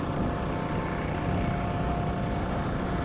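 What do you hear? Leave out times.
Tractor engine running hard and steady under load, dragging a weighted pulling sled, with a steady high whine over the engine note.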